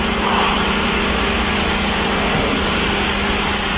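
A steady low mechanical hum with an even hiss over it, unchanging and with no distinct knock or click.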